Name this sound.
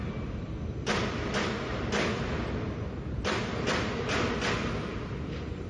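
knocking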